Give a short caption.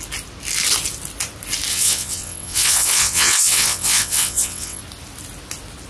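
Red bead-filled slime being stretched and pulled apart by hand: sticky, crackling tearing noises in irregular bursts.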